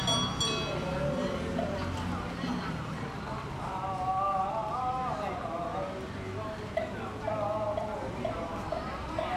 板橋農村公園, Ln., Wufeng Rd., Banqiao Dist. - Temple Ceremonies
Temple Ceremonies
Rode NT4+Zoom H4n